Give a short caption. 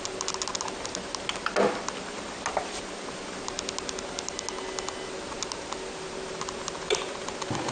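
Technics SL-5 linear-tracking turntable running: faint irregular clusters of fine ticking over a steady low hum.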